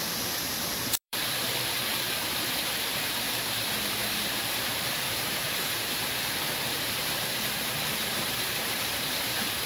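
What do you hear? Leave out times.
Fountain jets splashing into a pool: a steady rush of falling water.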